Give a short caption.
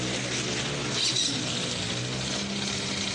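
A 220 cc GY6-type single-cylinder four-stroke ATV engine running steadily, its pitch shifting a little now and then.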